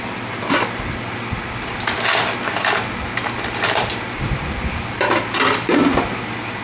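Irregular light clinks and clatters of tableware being handled, in small clusters, over the steady hum of an electric fan.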